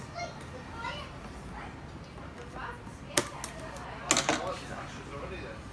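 Scissors snipping through plastic zip ties on a plastic toy shell: one sharp snip a little past halfway, then two or three more close together about a second later, over faint background chatter.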